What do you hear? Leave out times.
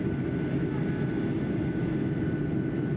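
Steady jet-engine and airflow noise heard inside an airliner's cabin in flight, with a thin steady high whine running over it.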